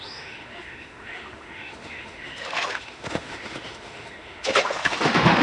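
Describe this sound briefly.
A flock of bee-eaters calling over a pool, with short chirping calls scattered throughout.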